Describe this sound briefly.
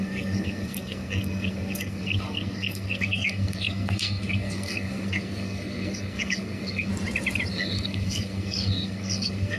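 Bulbul chicks giving short, high begging chirps, scattered and irregular, as they gape for food. A low steady hum runs underneath.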